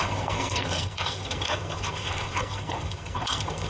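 A few faint clicks and handling sounds as the Amstrad CPC 6128's keyboard ribbon cable is worked loose from its connector on the motherboard. The clearest click comes about three and a half seconds in.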